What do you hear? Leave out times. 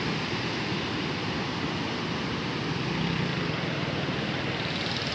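Fast-flowing muddy floodwater rushing over a flooded field and embankment: a steady, loud rush of moving water.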